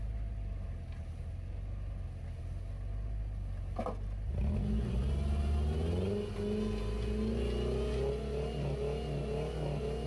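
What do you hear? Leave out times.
Off-road truck engines revving in deep snow.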